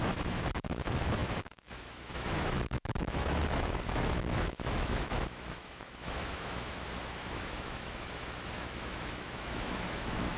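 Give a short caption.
Loud steady static hiss with a low buzz underneath, cutting out briefly a few times: the audio channel of an analog FPV video link, from a Blade Nano QX FPV quadcopter.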